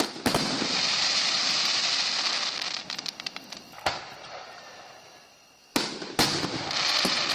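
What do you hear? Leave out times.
Fireworks going off.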